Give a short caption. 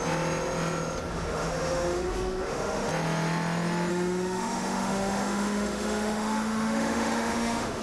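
A classic racing car's engine heard from inside the cabin at racing speed.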